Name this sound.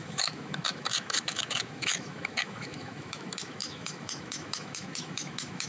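metal pick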